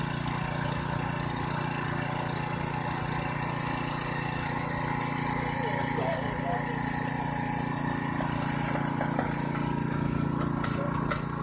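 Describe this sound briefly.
Engine-driven hydraulic power unit of a jaws-of-life rescue cutter running steadily under load while the cutter blade closes through a tire.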